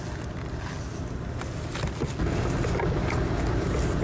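Light handling clicks and knocks from a plastic-wrapped part lifted out of a cardboard box, two sharp ones close together about two seconds in, over a steady low hum.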